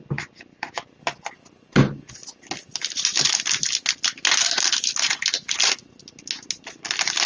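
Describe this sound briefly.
Foil wrapper of a 2021-22 Upper Deck Series 1 hockey card retail pack crinkling and tearing as it is peeled open by hand, in repeated bursts of crackle with short pauses.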